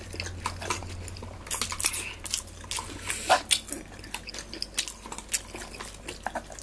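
Close-miked chewing and wet mouth sounds of two people eating Pad Thai rice noodles, with scattered small clicks and smacks, over a steady low hum.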